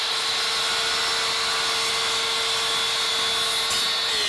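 Makita LS002GZ 40V cordless slide compound mitre saw running at full speed with a steady high whine as its blade trims the end of a glued-up wooden board. Near the end the motor's pitch starts to fall as it winds down.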